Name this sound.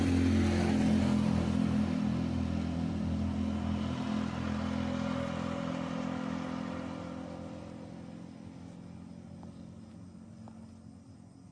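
vehicle engine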